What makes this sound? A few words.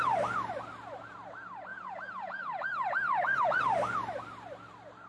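siren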